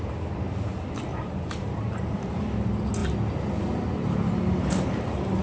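A person eating rice and fish by hand and chewing: a few sharp mouth smacks and clicks, about four in all, over a steady low background rumble.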